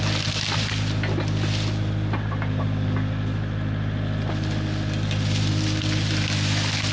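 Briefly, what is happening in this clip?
Kubota KX057-4 excavator's diesel engine running steadily under work, with short tones shifting in pitch and a few sharp knocks and cracks scattered through.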